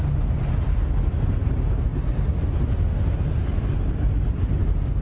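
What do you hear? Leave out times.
CSX freight train of autorack cars rolling past: a steady, loud rumble of steel wheels on the rails that runs on without a break.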